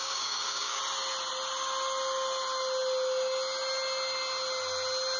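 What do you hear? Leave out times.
Bosch Colt corded compact router running at its top speed setting with a plunge bit, carving a freehand groove into a wooden board: a steady high whine whose pitch dips slightly now and then as the bit bears into the wood.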